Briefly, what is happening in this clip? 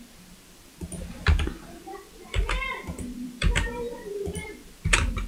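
Computer keyboard keystrokes and mouse clicks, faint.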